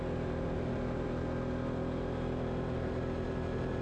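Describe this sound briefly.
Linhai 500 ATV's single-cylinder engine running under way, loud and continuous. Its pitch rises and falls a few times as the throttle is opened and eased off.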